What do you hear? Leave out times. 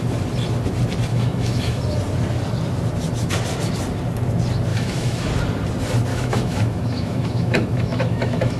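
A door being worked by its handle over a steady low hum: small latch clicks and rustles.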